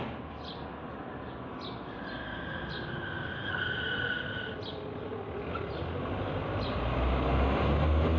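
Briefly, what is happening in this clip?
Small cage birds chirp now and then.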